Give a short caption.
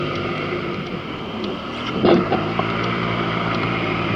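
Honda Ruckus scooter's 49cc four-stroke single-cylinder engine pulling away out of a turn, a steady hum that grows gradually louder.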